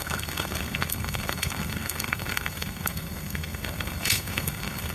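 Wood campfire crackling, with scattered small snaps and one louder pop about four seconds in.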